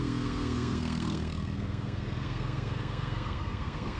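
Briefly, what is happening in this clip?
Honda XRM 125 Fi's single-cylinder four-stroke engine running steadily as the motorcycle rides downhill, heard from the bike itself.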